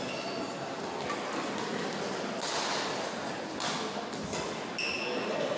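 Badminton rally: three sharp racket hits on the shuttlecock, the first and loudest a little under two and a half seconds in, with short squeaks of shoes on the court near the start and again toward the end.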